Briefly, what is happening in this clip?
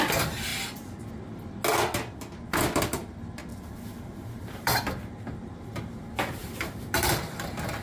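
Metal baking tray clanking against the oven's wire rack and rails as it is handled and slid into the oven: about six sharp clanks.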